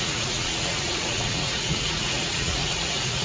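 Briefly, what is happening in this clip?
Water running into a filling bathtub: a steady rushing splash.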